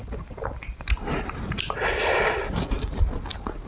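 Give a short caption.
Close-miked crinkling and crackling of an ice cream cone's paper-and-foil wrapper being handled and peeled open.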